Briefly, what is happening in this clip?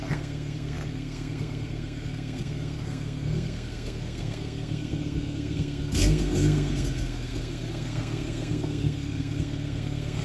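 Land Rover Series III's 2.25-litre four-cylinder petrol engine labouring through deep mud, revving up and down in several pushes and growing louder as it comes closer, with a few knocks and rattles.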